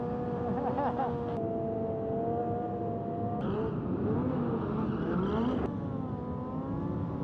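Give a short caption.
Motorcycle engines revving and held at high revs across several abruptly cut clips.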